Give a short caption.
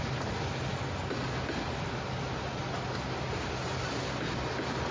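Refrigerated boxcars of a freight train rolling past, a steady rumble of steel wheels with irregular clicks and clacks over the rail joints and a low steady hum underneath.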